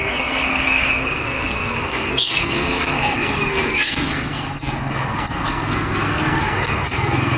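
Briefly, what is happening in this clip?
Birds chirping now and then in short, sharp calls.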